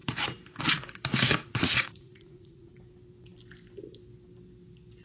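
Kitchen sounds of a meal being dished up: a quick run of clinks, knocks and wet liquid sounds for about two seconds, then a quiet stretch with a faint steady hum and a few small ticks.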